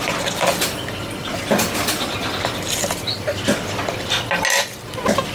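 Scattered light clicks and clinks of a steel ruler being handled against a loudspeaker's voice-coil and spider assembly, with a louder clatter a little over four seconds in as the ruler is laid down on the wooden workbench.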